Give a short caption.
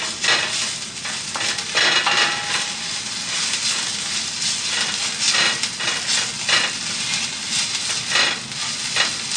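Sliced purple onions sizzling in hot coconut oil in a black skillet, with the wooden spatula scraping and knocking against the pan in irregular clicks as they are stirred.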